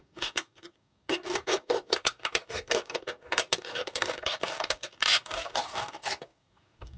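Kitchen scissors cutting around the side of an empty aluminium Guinness can: a dense run of quick snips and scraping as the blades work through the thin metal wall for about five seconds. Near the end come a few lighter clicks as the cut can is handled.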